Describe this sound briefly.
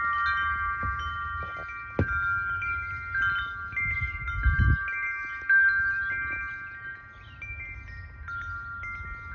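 Woodstock wind chime's hanging metal tubes ringing in the wind, several pitches struck at irregular moments and overlapping as they sustain.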